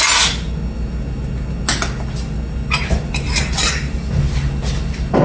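Kitchen utensil clatter while measuring dried spices into a mixing bowl. A loud scraping rattle lasts about half a second at the start, then a sharp click, a few light ticks and a knock of jars and spoons.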